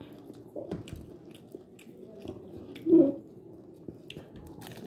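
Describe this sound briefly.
Close-up biting and chewing of crunchy food, a run of short, irregular crunches and clicks.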